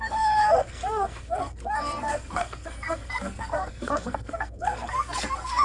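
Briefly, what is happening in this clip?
A litter of young puppies whining and squeaking all the time, many short high calls overlapping, with a few longer drawn-out whines.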